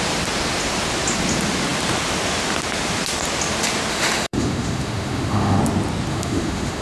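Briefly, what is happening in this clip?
Wood fire burning in a split-log Swedish torch: a steady hiss with scattered sharp crackles and pops.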